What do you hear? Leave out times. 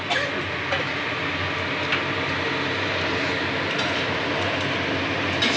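Metal ladle clinking and scraping a few times against a steel wok of simmering fish curry, over a steady rumbling background noise.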